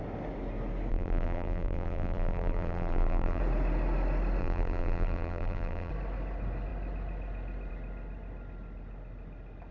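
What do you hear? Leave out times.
Articulated lorry reversing slowly, its diesel engine running at low revs.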